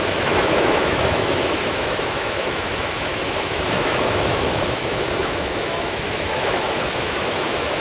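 Small ocean waves breaking and washing up onto the beach: a steady surf rush that swells a little about half a second in and again around the middle.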